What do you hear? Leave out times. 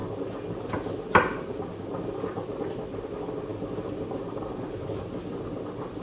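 Kitchen knife chopping mushrooms on a wooden cutting board.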